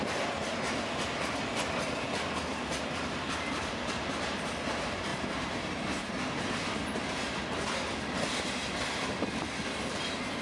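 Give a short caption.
Freight cars rolling past at close range: a steady rumble and rattle of steel wheels on the rails, with light clicking from the wheels over the track.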